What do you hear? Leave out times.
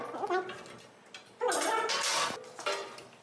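Manual rail tile cutter and a large ceramic tile being worked.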